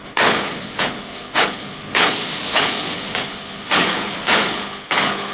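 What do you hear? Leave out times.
Domestic cat chewing and crunching the bones of a freshly caught wild rabbit.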